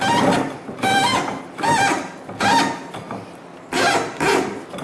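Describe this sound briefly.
Thin jute string rasping and rubbing as four strands are drawn taut from a tensioner and wound onto a paper-wrapped cylinder firework shell turned by hand on steel rollers.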